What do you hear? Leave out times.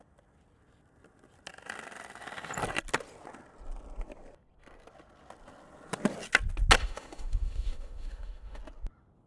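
Skateboard riding recorded close up with a field recorder: wheels rolling over the park surface, broken by sharp clacks of tail pops, board slaps and landings. The sounds come in a string of short clips with brief pauses between them.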